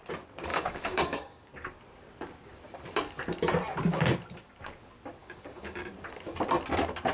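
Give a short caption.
Scattered knocks, clicks and rustles of handling and movement.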